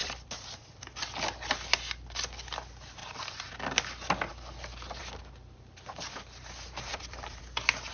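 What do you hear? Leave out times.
Pages of a handmade junk journal turned one after another by hand.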